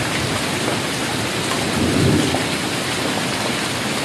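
Steady rain falling on the ground and pavement, with a brief low rumble swelling about two seconds in.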